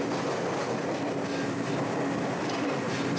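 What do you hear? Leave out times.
Electric commuter train on the Ryutetsu Nagareyama Line, running steadily and heard from the front of the train: continuous wheel-and-rail running noise with a steady hum and light clicks over rail joints.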